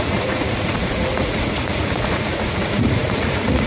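Heavy rain falling steadily: a dense hiss with scattered close drop taps. A couple of soft low thumps come about three seconds in.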